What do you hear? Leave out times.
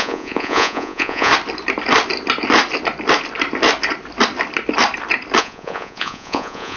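Close-miked chewing and crunching of napa cabbage kimchi with white rice: a dense run of wet crunches.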